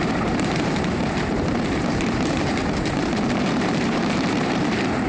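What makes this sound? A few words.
fireworks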